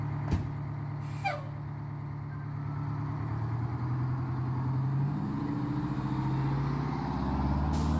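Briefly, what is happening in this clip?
Fire engine's diesel engine idling.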